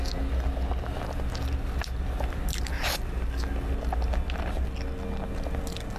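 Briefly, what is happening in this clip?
Close-miked chewing of a soft cream-filled crepe roll cake, with wet mouth clicks and lip smacks at irregular intervals, over a steady low hum.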